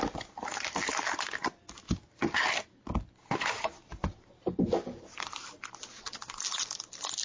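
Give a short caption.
Trading-card box and foil card packs being opened by hand.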